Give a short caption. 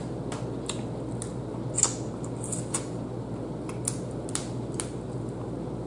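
Close-miked eating of boiled blue crab: irregular sharp clicks and smacks from picking at the shells and chewing, over a steady low hum.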